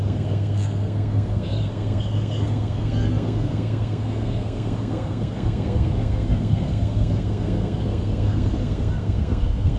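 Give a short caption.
Wind buffeting the microphone over a steady rush of water from a weir outflow.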